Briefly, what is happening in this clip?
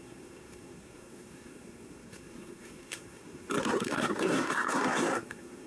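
Fast-food packaging crinkling and tearing as a buffalo dipping-sauce cup is opened.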